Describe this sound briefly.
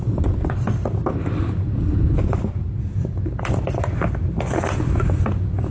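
Metal utensil scraping black beans in sauce out of a foil MRE retort pouch onto a stainless steel tray: scattered scrapes, crinkles of the pouch and soft clicks.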